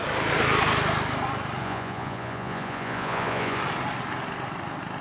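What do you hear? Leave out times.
Road traffic.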